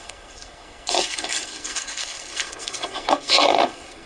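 Folded paper slips rustling and crinkling as they are handled, in two bursts: one about a second in and a louder one near the end.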